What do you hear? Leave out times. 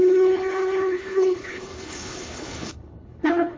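Steam locomotive whistle sounding one long blast over the hiss of escaping steam.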